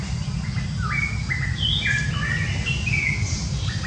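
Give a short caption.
Birds chirping: many short, high chirps scattered throughout, over a steady low rumble.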